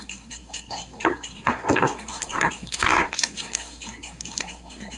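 Handling noise: a handful of sharp knocks and rustles, bunched between about one and three seconds in, as objects are reached for and picked up close to the microphone.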